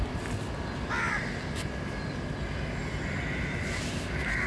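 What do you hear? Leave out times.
Crows cawing.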